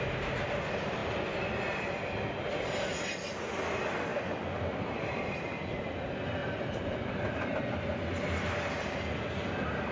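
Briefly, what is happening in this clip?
A train's cars rolling steadily past on the rails, the wheels running over the track with faint, high squeals that slide in pitch.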